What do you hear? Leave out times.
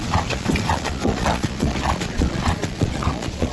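Hoofbeats of a horse cantering on a sand arena.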